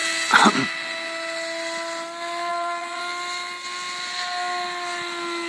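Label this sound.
RC airplane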